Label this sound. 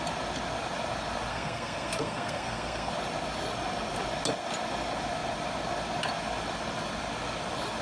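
mower belt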